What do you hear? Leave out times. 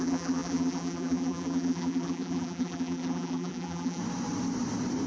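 Steady cockpit noise of an A-10 Thunderbolt II in flight: the twin TF34 turbofan engines and airflow make a constant low roar with a high whine over it, heard from inside the closed canopy. The whine fades for a while and comes back as the jet manoeuvres.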